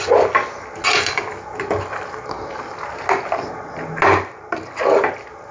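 Chicken pieces in thick masala being stirred and turned with a spoon in an aluminium pressure cooker. The spoon knocks and scrapes against the pot several times, loudest about four seconds in.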